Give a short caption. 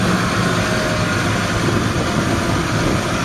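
JCB Fastrac 4220 tractor's 6.6-litre six-cylinder diesel engine running steadily as the tractor moves, with a steady hum.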